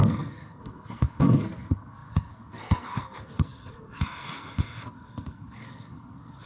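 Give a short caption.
Football being touched and tapped with the feet: a string of irregular dull thumps of the ball.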